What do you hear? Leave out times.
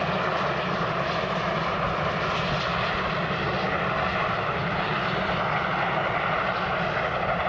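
Two three-cylinder German freight steam locomotives, class 58 and class 44, working hard together at the head of a fully loaded freight train on a gradient: a loud, steady, dense rush of exhaust.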